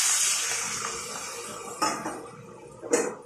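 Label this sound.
cooking pan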